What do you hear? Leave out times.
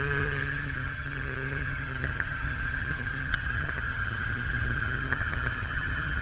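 Arctic Cat snowmobile engine held at steady revs.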